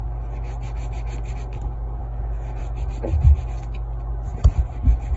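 Hand-polishing a door lock cover around its drilled hole: faint, repeated rubbing strokes over a steady low hum, with a few soft knocks about two-thirds of the way through.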